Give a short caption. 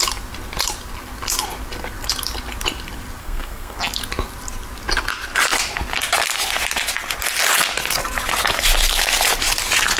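Close-miked chewing of soft pastry, with many small wet clicks and lip smacks.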